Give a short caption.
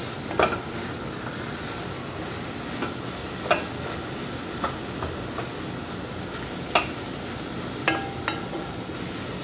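Ground meat sizzling in a pot over a gas flame as it is stirred with a wooden spoon, with a steady hiss and several sharp knocks of the spoon against the pot.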